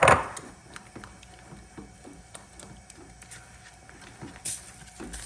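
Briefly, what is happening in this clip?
A silicone spatula stirring corn fufu flour into water in a stainless saucepan, with small taps and scrapes against the pan.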